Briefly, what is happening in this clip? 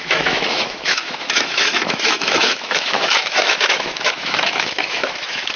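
Crusted, frozen snow crunching and scraping in quick, irregular crunches, from boots treading it and a shovel and hands digging it out of a metal fire ring.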